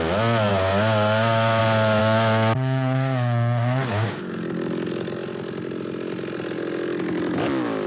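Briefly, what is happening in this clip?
Two-stroke chainsaw cutting into a large tree trunk at full throttle, its pitch wavering as the chain bites into the wood.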